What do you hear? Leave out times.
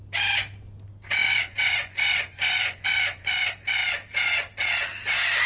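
Spix's macaws calling.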